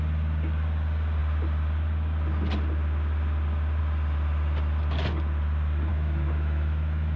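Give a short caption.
Excavator's diesel engine running steadily under load while digging, a constant low drone with a wavering higher tone over it, and a few sharp knocks scattered through.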